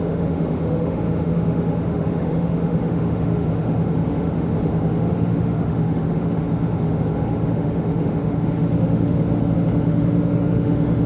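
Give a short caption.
Mercedes-Benz Intouro bus's diesel engine idling steadily while the bus stands at a stop.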